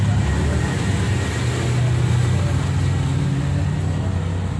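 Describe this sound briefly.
A motor vehicle engine running nearby with a low, uneven rumble.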